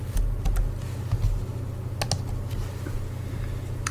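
A handful of faint, scattered computer key clicks over a steady low electrical hum.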